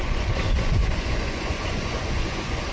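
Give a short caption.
Steady rushing outdoor wind noise.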